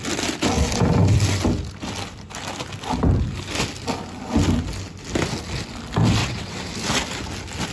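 Thin plastic packing bag crinkling and rustling as it is pulled off a mixer, irregular throughout, with a few louder handling bumps about one, three and six seconds in.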